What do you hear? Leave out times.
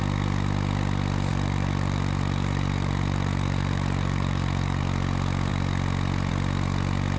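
Ursus C-360 tractor's four-cylinder diesel engine running steadily and loud.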